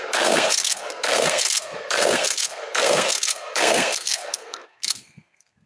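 Remington 870 Marine 12-gauge pump-action shotgun firing 00 buckshot, five loud shots in quick succession about a second apart, each followed by a brief ringing tail. A fainter sharp sound comes about four and a half seconds in.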